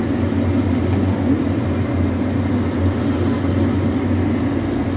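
Steady low rumbling hum at a stove where a pot of water is on the boil.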